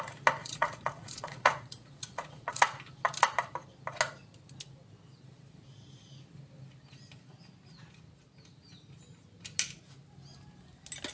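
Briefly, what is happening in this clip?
Steel gearbox parts of a stripped Toyota Dyna manual transmission clinking and clicking as they are handled by hand, in clusters of sharp metal clicks.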